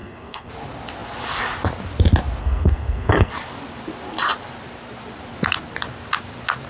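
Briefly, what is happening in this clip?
Betta fish biting and chewing food pellets, heard as an irregular scatter of tiny sharp crunches and clicks.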